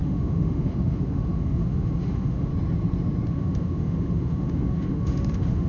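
Boeing 767-300ER's jet engines during take-off, heard inside the passenger cabin: a steady deep rumble with a thin, steady whine above it.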